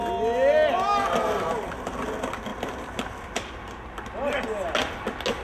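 Voices calling out, with scattered sharp clicks and knocks from skateboards on pavement; the loudest knock comes about four and a half seconds in.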